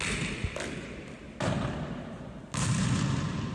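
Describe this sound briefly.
Basketball bouncing off the wall, backboard and floor of an indoor gym.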